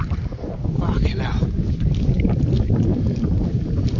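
Strong wind buffeting the phone's microphone: a steady, heavy low rumble.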